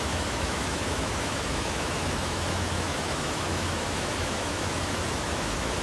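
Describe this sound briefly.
Many vertical jets of a large plaza fountain spraying up and splashing back into its basin: a steady, unbroken rush of water.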